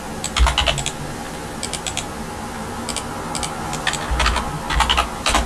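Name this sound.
computer keyboard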